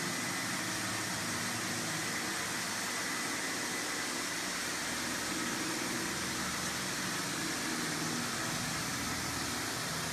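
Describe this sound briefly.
Bona 250 belt-drive floor sander sanding a timber floor, with a Bona DCS70 dust extractor drawing the dust through its hose: a steady, loud mix of motor and suction noise with a thin high whine.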